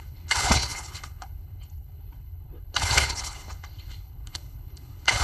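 Pull-start cord of a small gas mini bike engine yanked three times, each a short rasping whir a couple of seconds apart, without the engine catching: a cold engine that has not been primed.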